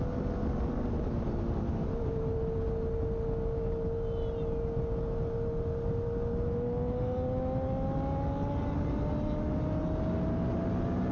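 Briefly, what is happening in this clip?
Kawasaki Ninja 650's parallel-twin engine accelerating hard through the gears.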